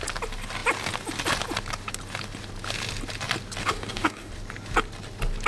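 Newborn runt puppy suckling milk from a feeding syringe: small, irregular wet clicks and smacks.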